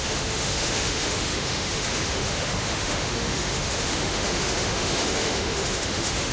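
SCT freight train's box wagons rolling past close by: a loud, steady rumble and rush of steel wheels on rail.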